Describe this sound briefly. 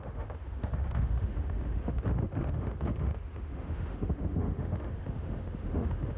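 Wind buffeting the microphone of a camera carried through the streets on a moving vehicle, over a low, uneven road and engine rumble.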